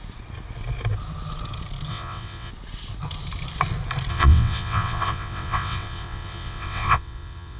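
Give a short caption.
Handling noise as the sky-hook cord of a hammock bug net is cinched tight: nylon fabric and cord rustling over a low steady rumble.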